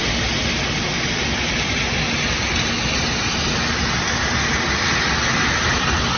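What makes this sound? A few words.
rain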